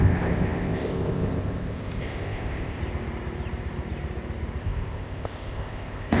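Motorcycle riding along at a steady pace: a continuous low engine drone mixed with wind and road noise. About five and a half seconds in, a louder sound with a clear pitch cuts in.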